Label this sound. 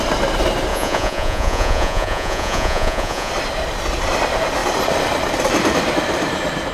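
freight train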